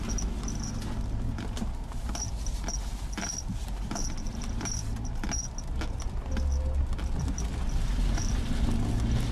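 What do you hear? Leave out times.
Suzuki Jimny Sierra driving along a rough dirt road: its engine running steadily under a low rumble from the tyres and suspension, with scattered knocks as it goes over the bumpy surface.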